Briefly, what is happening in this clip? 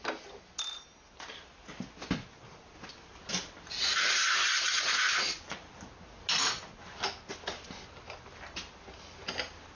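Machine spindle running a quarter-inch reamer through a hole in a metal part.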